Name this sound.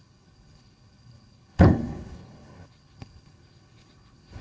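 boom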